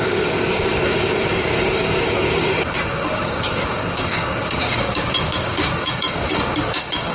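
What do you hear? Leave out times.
Metal spatula clicking and scraping on a large steel tawa as mutton liver in tomato masala is stirred.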